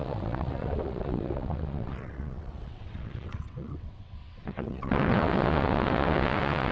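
Wind buffeting the microphone of a selfie-stick camera in paraglider flight, a steady low rumble that swells into a louder rushing gust about five seconds in and eases just before the end.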